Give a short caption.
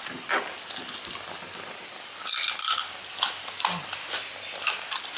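Crisp, crunchy bites and chewing of raw kedondong (ambarella) fruit.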